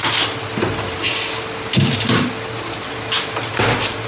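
A few soft knocks and clicks of kitchen things being handled, the loudest and sharpest about three and a half seconds in, over a faint steady hum.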